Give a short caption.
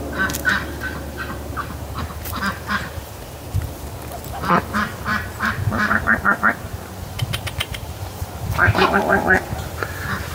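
Small flock of white domestic drakes giving soft, quiet quacks in three short runs of quick calls. These are the low calls typical of male ducks, unlike the loud quack of a female.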